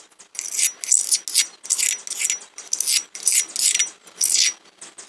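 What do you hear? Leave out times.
Pestle pounding red chillies and garlic in a mortar with quick, even strokes.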